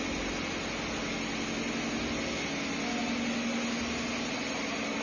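Diesel engines running steadily in a tugboat's engine room: a loud, unbroken machinery drone with a constant low hum.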